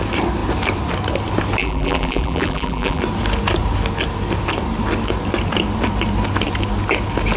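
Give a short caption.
Biting and chewing a McDonald's McChicken burger: many small crunches and mouth clicks.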